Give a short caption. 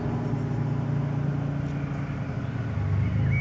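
Small two-bladed helicopter passing low overhead and flying off, its rotor and engine droning steadily.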